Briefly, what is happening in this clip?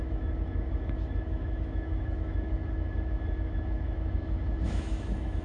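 A Northern Class 150 Sprinter diesel multiple unit approaches and runs into the platform with a steady low rumble and a steady whine.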